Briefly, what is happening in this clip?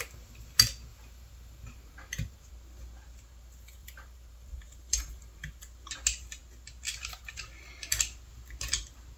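Irregular light clicks and taps from small metal and plastic parts as a copier fuser pad assembly is handled and its brass strips are taken off, over a faint low hum.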